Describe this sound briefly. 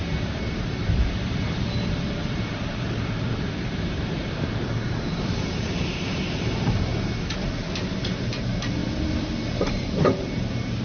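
Injection molding machine running with a steady hum and hiss and a faint high whine.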